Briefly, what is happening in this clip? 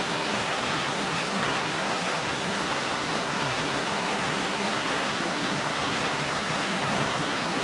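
Small rocky mountain creek running and splashing over boulders in a steady, even rush.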